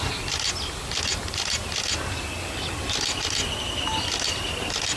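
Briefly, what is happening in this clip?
Birds calling.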